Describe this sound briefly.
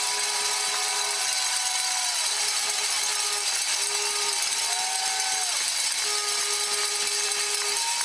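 Large arena crowd cheering and clapping continuously, with long held horn notes at several different pitches sounding on and off over the din.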